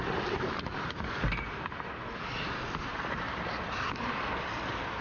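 Ice hockey play close to the net: skates scraping and carving on the ice, with sharp clacks of sticks and a heavy thump about one and a half seconds in.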